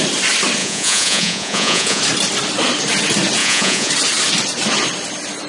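Disposable cup making machine running: a dense mechanical clatter of knocks, about two a second, with hissing over a faint steady hum.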